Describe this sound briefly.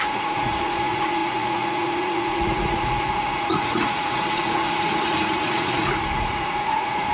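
Pancake batter and butter sizzling in a stainless steel frying pan on an induction cooktop.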